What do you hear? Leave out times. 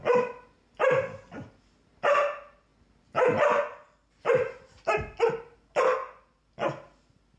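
Springer spaniel barking.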